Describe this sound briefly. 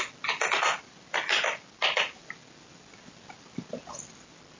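Computer keyboard keys tapped in a short run of about ten quiet clicks as a word is typed.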